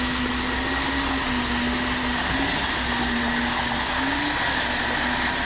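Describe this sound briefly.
Diesel engines of a truck-mounted concrete boom pump and its feeding mixer truck running steadily under load while concrete is pumped, with a low rumble and an engine note that now and then rises and dips.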